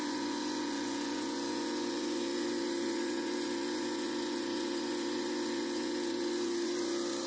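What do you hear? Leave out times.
Small electric high-pressure air compressor running steadily with a constant hum while compressing biogas from an inner tube into a propane tank.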